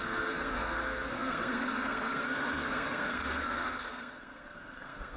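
Yamaha WR250R's single-cylinder four-stroke engine running under way, heard with riding noise on the bike's action camera. It gets clearly quieter a little over three and a half seconds in, as if the bike eases off.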